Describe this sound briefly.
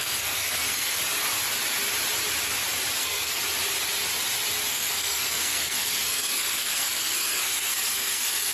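Kato N scale model trains running on their track.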